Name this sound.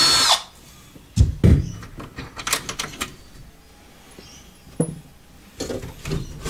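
drill, vacuum cleaner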